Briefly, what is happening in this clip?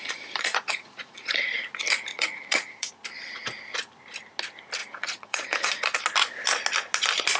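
Small plastic and metal clicks and scraping as a Sony A700 vertical grip's mounting screw is turned by hand into the camera's base.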